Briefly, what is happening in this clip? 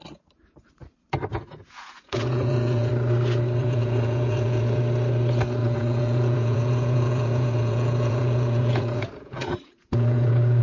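Metal parts clicking, clinking and knocking in irregular taps.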